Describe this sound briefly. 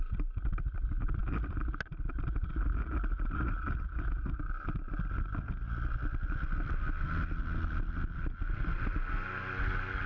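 Paramotor engine and propeller running loudly and steadily, with heavy wind rumble and irregular knocks on the body-mounted camera.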